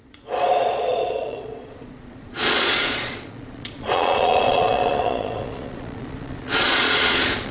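Heavy breathing close to the microphone: longer drawn breaths alternating with short, forceful rushes of air about four seconds apart, the last one near the end the loudest.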